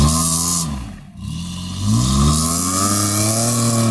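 Jeep Wrangler's engine revving under load in deep mud: the revs rise, fall away to a brief lull about a second in, then climb again and hold high.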